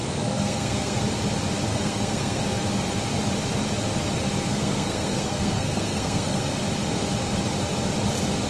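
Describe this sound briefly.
Steady jet engine and airflow noise inside the cabin of an Airbus airliner on approach, with a low hum and a faint higher whine held level.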